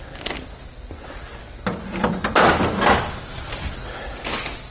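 Parts and packing being handled in a workshop: small clicks and rustles, then two knocks about half a second apart in the middle as something is bumped or set down.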